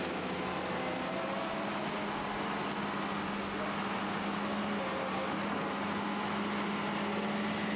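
An engine running steadily with an even hum over a broad rushing noise. A faint high whine stops about five seconds in.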